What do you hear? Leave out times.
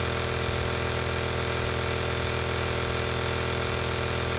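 Compressor nebulizer running close to the microphone. Its small air compressor gives a steady, even hum with an airy hiss, with no change in pitch or loudness.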